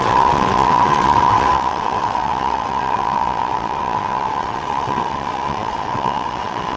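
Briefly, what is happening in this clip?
Metrolink tram running at speed, heard from inside the car.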